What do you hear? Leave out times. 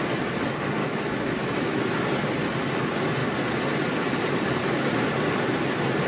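Heavy rain falling on a car's roof and windshield.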